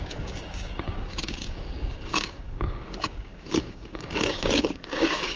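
Fillet knife cutting a trevally fillet off along the backbone and through the rib bones: irregular crunching and scraping strokes, coming thicker and louder about four seconds in.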